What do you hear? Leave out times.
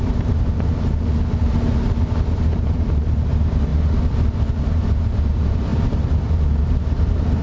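Ercoupe light aircraft's piston engine and propeller running at full takeoff power, a loud steady drone heard from inside the cockpit.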